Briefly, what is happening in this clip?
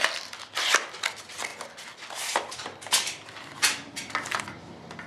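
Plastic shrink-wrap being peeled off a sealed trading-card box and crumpled, with a string of crinkles, crackles and short tearing sounds, as the box is opened and handled.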